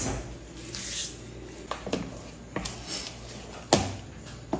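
A few scattered light knocks and clunks of kitchen things being moved and set down on a counter, the sharpest about four seconds in.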